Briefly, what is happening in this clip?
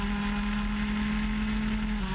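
Two-stroke shifter kart engine running hard at high revs, heard onboard.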